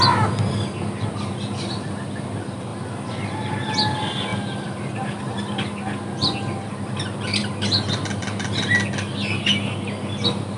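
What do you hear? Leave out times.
Birds chirping and calling at intervals.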